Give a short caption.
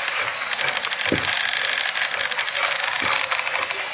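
Outdoor ambience.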